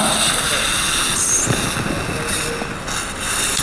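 Surgical suction tip in the patient's mouth hissing as it draws up the saline rinse, a steady airy hiss that slowly fades.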